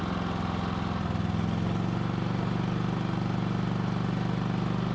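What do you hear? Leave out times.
Cummins 4500 inverter generator running steadily.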